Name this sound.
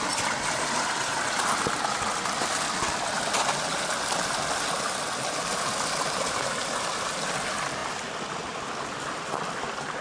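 stream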